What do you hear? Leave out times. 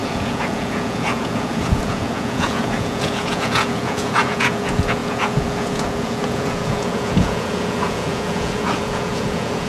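Two dogs play-fighting, with short, sharp mouthing, snapping and vocal sounds scattered throughout, over a steady background hum.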